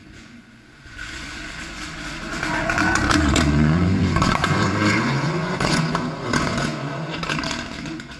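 Rally car approaching, then braking and accelerating hard out of a gravel hairpin, its engine note falling and rising, with a few sharp cracks near the middle, then fading away as it drives off.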